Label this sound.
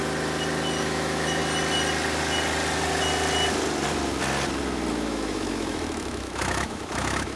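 tractor engine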